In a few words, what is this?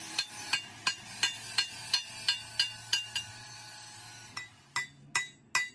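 hammer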